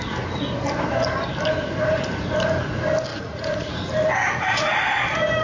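A rooster crows about four seconds in: a harsh rasp that turns into a drawn-out, slightly falling tail. Soft clicking mouth sounds of eating run beneath.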